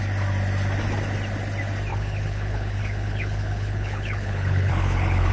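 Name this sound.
chicken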